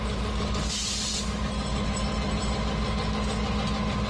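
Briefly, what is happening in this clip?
Diesel-hauled train moving past on a nearby track: a steady diesel engine drone with some rail clatter, slowly growing louder as the locomotive draws closer.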